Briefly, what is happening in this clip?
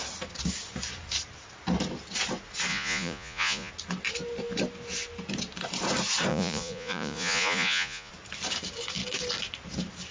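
A sheet of paper being folded by hand: faint, irregular rustles and scrapes as fingers crease the folds and slide over the paper against a tabletop.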